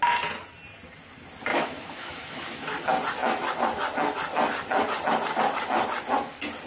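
Metal spatula scraping and stirring a crumbly lentil mixture frying in an aluminium kadai: quick repeated scrapes, about three a second, over a steady sizzle. There is a sharp knock just after the start and another near the end.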